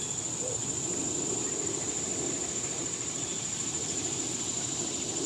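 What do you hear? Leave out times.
A steady, high-pitched insect chorus.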